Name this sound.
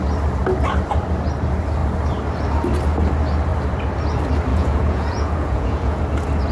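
ladling wax slurry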